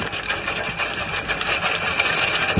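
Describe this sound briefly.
A flock of Zwartbles sheep eating feed from a metal trough: a steady, dense crunching and clicking of many mouths chewing and muzzles working through the feed on the metal.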